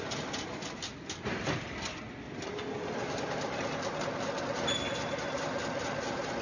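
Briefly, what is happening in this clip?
Servo-driven chain link fence weaving machine running, with a fast, dense metallic clatter.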